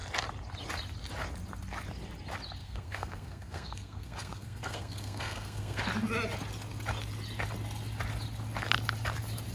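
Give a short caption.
A flock of sheep on the move.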